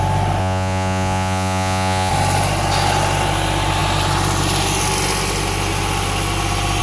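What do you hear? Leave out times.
Cable plow's engine running steadily as its blade is drawn through the soil, burying the cable.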